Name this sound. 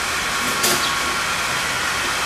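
background noise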